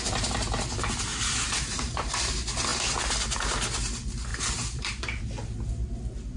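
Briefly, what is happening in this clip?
Dry cleaning powder pouring from a carton onto soft soap paste in a metal bowl: a sandy hiss full of fine crackles.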